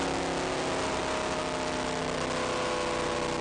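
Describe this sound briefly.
Supercharged V8 of the Terraplane land-speed car at speed, heard from inside the car under heavy wind and tyre roar.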